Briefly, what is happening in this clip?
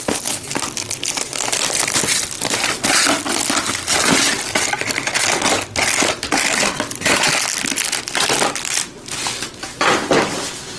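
Foil baseball-card pack wrappers being torn open and crumpled by hand: dense crinkling and tearing of the foil, with a few short lulls.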